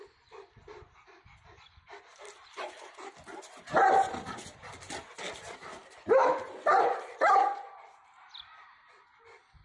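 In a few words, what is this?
dog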